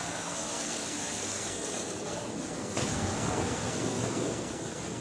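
Rushing, churning water as the research vessel Sikuliaq's hull slides sideways into the river at its side launch, a steady wash of surf and spray that swells a little about three seconds in, with wind noise on the microphone.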